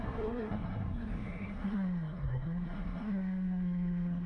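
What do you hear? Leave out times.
Rotrex C30-supercharged Toyota 2ZZ-GE four-cylinder engine at full throttle on track, heard from inside the cabin. It climbs steadily in pitch through the gears.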